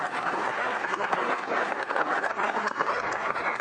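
Audience applause: many hands clapping in a dense, steady patter that dies away near the end.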